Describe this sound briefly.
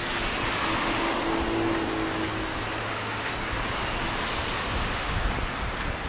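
City road traffic on snow-covered streets: a steady noise of tyres and engines, with several vehicles swelling past one after another.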